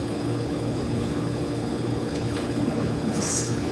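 Steady electrical hum of the kitchen, with faint scrapes of a wooden spoon folding thick batter in a mixing bowl, a little more audible about two and a half and three and a half seconds in.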